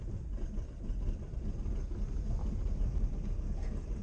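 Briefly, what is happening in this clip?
Turbocharged 1988 Chevrolet Caprice driving, its engine and road noise heard from inside the cabin as a steady low rumble.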